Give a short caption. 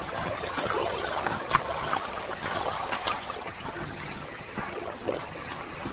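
Water gently running and lapping, with scattered light clicks and knocks.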